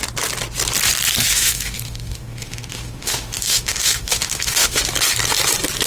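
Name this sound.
card pack wrapper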